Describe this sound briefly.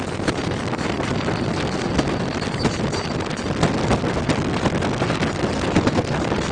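Wind buffeting the microphone of a phone held at the side window of a moving car, over the car's road noise: a loud, steady rush with constant small gusts.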